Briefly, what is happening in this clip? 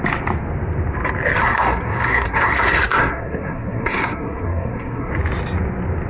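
Blue crabs being dropped into a pot of boiling broth, their shells clicking and clattering against each other and the aluminium pot.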